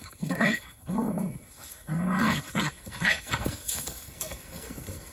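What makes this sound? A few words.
dog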